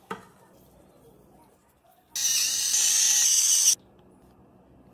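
A tray knocks down onto a wooden board, then an electric pepper mill whirs and grinds for about a second and a half before cutting off abruptly.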